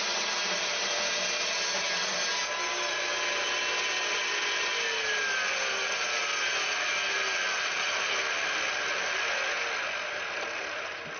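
Homemade bandsaw mill with a 4 HP electric motor driving a 1¼-inch band blade at 3000 feet per minute, cutting a board off a pine log: a steady, loud rasping saw noise. The sound fades over the last couple of seconds.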